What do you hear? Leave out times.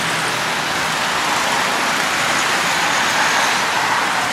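Steady hiss of road traffic.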